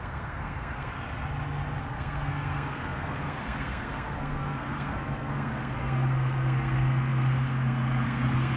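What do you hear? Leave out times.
Lennox Merit 14HPX heat pump outdoor unit running in heat mode just after a defrost cycle, its fan and compressor giving a steady hum.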